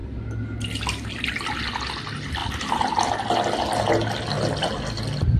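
Water poured in a stream into an empty glass bowl, splashing and filling. It starts about half a second in and cuts off abruptly near the end, followed by a low rumble.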